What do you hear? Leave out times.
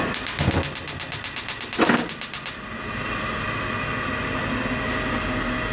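Gas stove burner being lit: a loud click as the knob is turned.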